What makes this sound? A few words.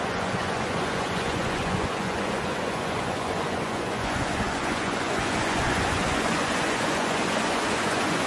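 stream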